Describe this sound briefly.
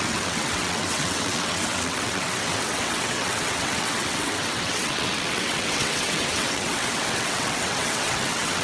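Automatic rollover car wash running: red rotating brushes scrubbing a small car while water sprays over it, a loud steady rush of water and brush noise with a low hum underneath.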